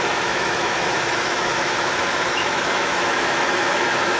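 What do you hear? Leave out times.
Tourist road train's engine running steadily as the train drives along.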